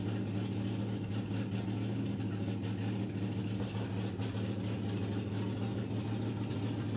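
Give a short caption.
Dodge pickup's engine running very loud on open headers at a steady fast idle during its camshaft break-in.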